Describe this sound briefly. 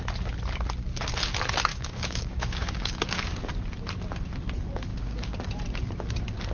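Crinkling and rustling of a foil package and plastic bottle carried in hand, in irregular bursts, over a steady low hum.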